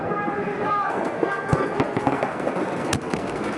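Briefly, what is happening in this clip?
Paintball markers firing in rapid, nearly continuous strings from several players at once, the shots overlapping into a dense clatter, with voices shouting over it.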